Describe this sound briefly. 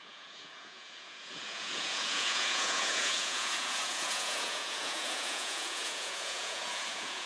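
Boeing 787-9 Dreamliner's GEnx-1B jet engines at approach power as the airliner passes low overhead on final approach.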